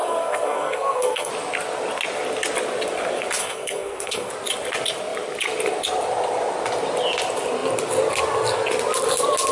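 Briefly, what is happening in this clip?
Close-up eating sounds of someone eating cooked fish with his fingers: irregular sharp wet clicks of lips smacking and chewing, coming in quick runs, over a faint steady background.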